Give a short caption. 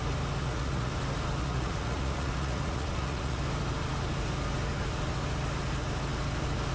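Helicopter running: a steady, loud engine and rotor noise with a low hum beneath a broad hiss.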